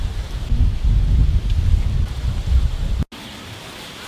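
Wind buffeting the microphone: a loud, gusty low rumble that cuts off abruptly about three seconds in, leaving only a faint background hiss.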